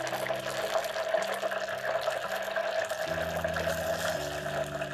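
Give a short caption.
Battered haddock goujons sizzling steadily in a deep-fat fryer's oil at 180 °C, with fine crackles running through the sizzle.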